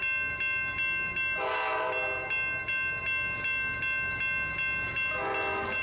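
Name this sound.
train horn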